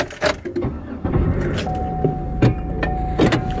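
Car keys jangling with a few sharp clicks, then from about a second in a car engine runs with a steady low hum.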